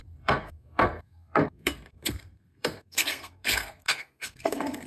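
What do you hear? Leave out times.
Chef's knife striking a wooden cutting board over and over as meat and onions are cut, sometimes in quick even runs of chops, with short stretches of softer scraping between them.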